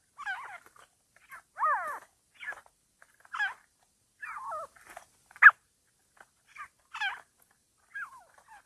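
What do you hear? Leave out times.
Grey francolins (teetar partridges) calling at close range in a fast run of short, harsh calls.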